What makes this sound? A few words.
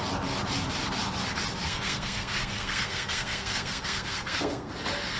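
scrubbing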